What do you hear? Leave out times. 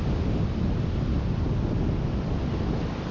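Airflow of wingsuit flight buffeting the microphones of a GoPro MAX 360 camera.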